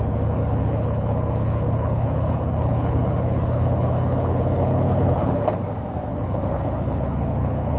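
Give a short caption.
Harley-Davidson Sport Glide's Milwaukee-Eight V-twin running under way.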